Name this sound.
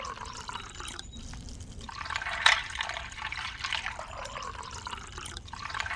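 pouring water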